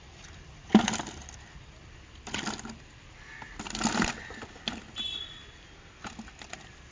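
Pearlspot fish tossed by hand into a plastic bucket onto the catch: a sharp wet slap about a second in, then two longer wet rustling bursts as more fish land and shift in the bucket.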